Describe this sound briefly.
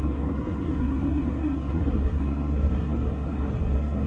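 Steady jet engine drone and airflow inside the cabin of an Airbus A320, heard from a window seat beside the engine during the climb out after takeoff: a heavy low rumble with a strong steady hum.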